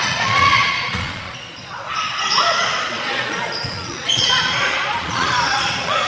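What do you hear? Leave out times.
A basketball bouncing on a hardwood gym floor during play, amid voices calling out, all echoing in the large hall.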